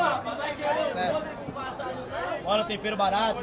R. Act, Cachoeira - BA, Brasil - Feira, Vendedor de tempero - Market Place, green seasoning salesman
Feira, sábado de manhã, um feirante vende tempero verde.
Market Place, Saturay morning, a salesman sells green seasoning.